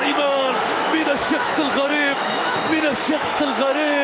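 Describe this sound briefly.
An Arabic football commentator's voice in excited, drawn-out repeated cries celebrating a goal, over stadium crowd noise.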